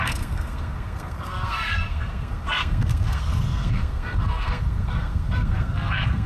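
Geese honking repeatedly in short calls, over a steady low rumble.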